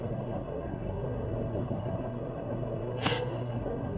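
A low, steady hum inside a parked car, with one short breath from the man about three seconds in.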